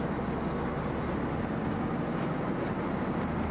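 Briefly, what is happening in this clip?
AEC Reliance single-deck bus heard from inside its saloon: the diesel engine running with a loud, steady drone under the body and road noise of the moving bus.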